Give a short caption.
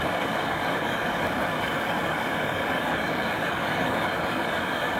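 Coleman Exponent Denali liquid-fuel backpacking stove burning at full flame: a loud, steady rushing hiss from the pressurised burner, which barely turns down with its flame control.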